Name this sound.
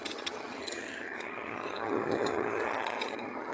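traffic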